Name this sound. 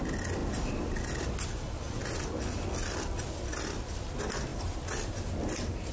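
scissors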